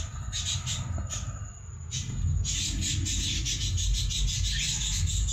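Rapid, high-pitched animal chirping, repeated several times a second and thickening about halfway through, over a low rumble of handling noise on the microphone.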